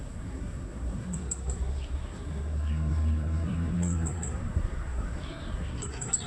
Multi-layered noise: birds, dogs, tramway, heavy (distant) construction work, neighbour machine, passing plane
Plusieurs couches de bruit: oiseaux, chiens, tramway, bruit de travaux (puissant mais lointain), bruit de machine du voisinage, passage d’un avion